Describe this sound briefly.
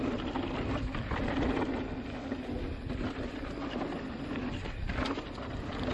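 Mountain bike riding down a dirt singletrack: tyres rolling over dirt and rocks, with the bike rattling and clattering over bumps and wind noise on the camera microphone.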